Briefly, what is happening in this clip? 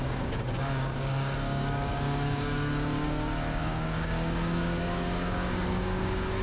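Spec Miata's four-cylinder engine running hard under race load.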